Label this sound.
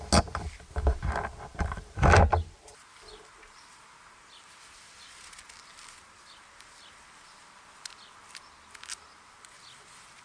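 motorcycle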